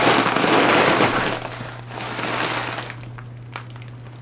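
Plastic packaging crinkling as a plastic-wrapped muffin is handled and lifted out of a box of bubble wrap: loud rustling for about two seconds, a shorter second rustle, then quieter handling with a single click.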